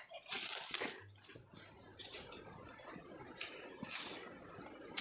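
A steady, high-pitched drone of insects, growing louder over the first few seconds, with a few light knocks near the start.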